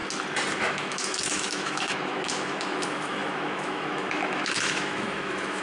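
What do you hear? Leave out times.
Plastic film crinkling and peeling off a sticky cake, with irregular clicks and taps of a knife cutting through it on a plastic cutting board, over a faint steady hum.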